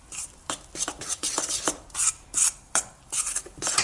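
A spoon stirring and scraping flour-and-kefir dough around a stainless steel bowl, in repeated scraping strokes two or three a second.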